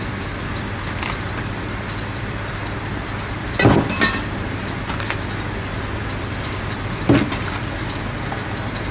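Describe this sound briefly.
Spray cans and round stencil lids being handled on a painting board.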